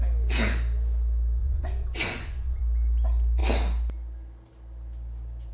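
A man sneezing three times, about a second and a half apart. Each sneeze is a short rising 'ah' followed by a sharp burst. A steady low hum runs under them.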